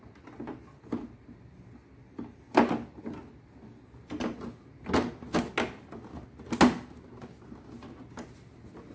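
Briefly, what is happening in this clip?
Plastic front grille panel of a Sharp FP-F30Y air purifier being fitted back on and pressed shut: a series of plastic knocks and clicks.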